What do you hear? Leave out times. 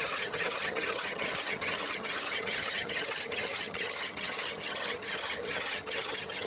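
Graphotype embossing machine running.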